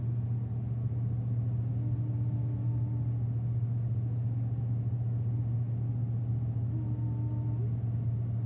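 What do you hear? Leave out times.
Steady low rumble of engine and tyre noise heard inside a car cruising at highway speed.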